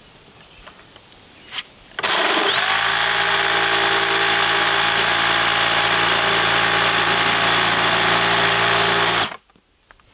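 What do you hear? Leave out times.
Power jigsaw cutting through 3/4-inch plywood.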